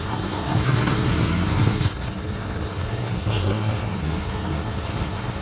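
Road traffic: a vehicle engine running as it passes, loudest for about a second and a half, then cut off abruptly about two seconds in. A quieter, steady engine hum carries on after that.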